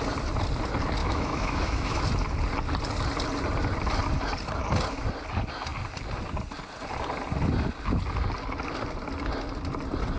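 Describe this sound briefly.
Mountain bike running down a dirt enduro trail: wind buffeting the microphone and tyres rolling over the ground make a steady rumbling noise, broken by a few sharp knocks as the bike hits bumps.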